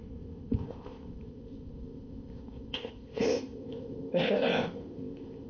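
A woman coughing in short bursts, the loudest cough about four and a half seconds in, with a dull thump about half a second in.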